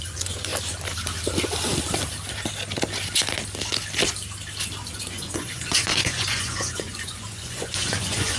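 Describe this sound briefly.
Pages of a hardback book being flipped and handled: scattered soft paper rustles and small clicks over a low steady hum.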